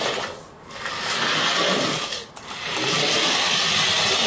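Battery-powered toy RC mini truck's small electric motor and plastic gears whirring as it drives and spins on a wooden floor. It cuts out briefly twice, about a second in and again about two and a half seconds in.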